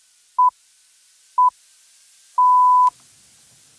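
BBC Greenwich Time Signal, 'the pips': two short 1 kHz beeps a second apart, then the longer final pip of about half a second, which marks the top of the hour.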